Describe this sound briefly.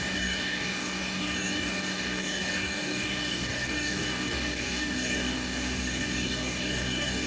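CNC pool cue wood lathe running, its twin cutter spindles machining a wooden cue blank: a steady high whine over dense cutting noise.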